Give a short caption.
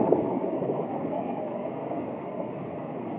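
J-2 rocket engine static test firing: a short blast, a brief break.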